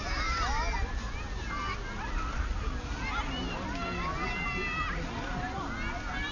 Berlin Tempelhofer Feld - kinderfest with kites
Berlin, Tempelhofer Feld, about 50 kids and their parents gathering, dozens of kites in the air
(SD702, DPA4060)